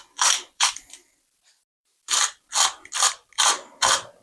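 Hand-twisted spice grinder cranked in short turns, each twist a crunchy ratcheting click, about two to three a second. The clicks come in two runs, with a break of about a second and a half near the start.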